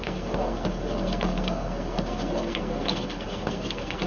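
Edge of a piece of card scratching and scraping across wet watercolour paper, lifting paint out to give rock texture: a run of small, irregular dry scratches and ticks.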